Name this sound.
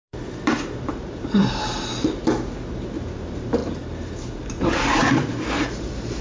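kitchen utensils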